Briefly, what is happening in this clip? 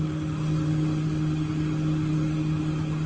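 Automatic copying wood lathe running and cutting a wooden blank: a steady motor hum under the hiss of the cutter taking off shavings.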